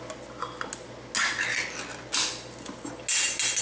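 Three short metallic clatters and scrapes of kitchenware being handled, about a second apart, the last one the longest and loudest.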